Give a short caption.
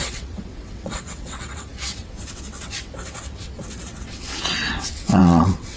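Pencil sketching on paper: soft, quick scratching strokes of the lead across the sheet.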